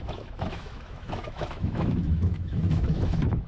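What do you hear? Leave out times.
Water slapping the hull of a small open fishing boat, with wind on the microphone and scattered knocks.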